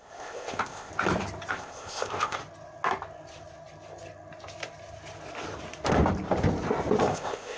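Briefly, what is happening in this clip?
Irregular clicks and knocks of a socket wrench and a metal bracket being worked loose.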